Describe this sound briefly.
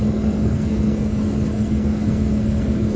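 MAZ 205 articulated city bus running, heard from the passenger cabin: steady engine and road noise with a constant hum.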